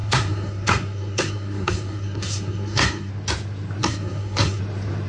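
Kitchen knife chopping a red chilli on a wooden cutting board: about ten sharp knocks of the blade on the board, roughly two a second, over a steady low hum.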